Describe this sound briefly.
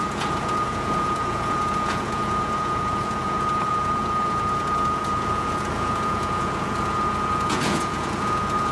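PTO-driven saw bench's 550 mm circular blade spinning with a steady high whine over a tractor engine running steadily.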